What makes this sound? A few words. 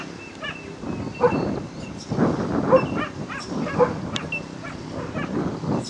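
dog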